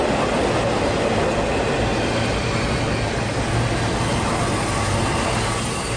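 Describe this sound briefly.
Double-stack intermodal container freight cars rolling past close by: a steady, loud rumble and clatter of steel wheels on rail, with a thin high squeal of wheels running through it.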